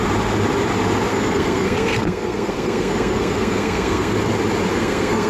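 Steady background hiss and rumble, with a single short click about one and a half seconds in.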